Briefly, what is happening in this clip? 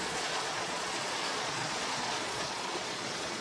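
Model trains running on the layout's track, a steady whirring rush of wheels and motors close to the microphone.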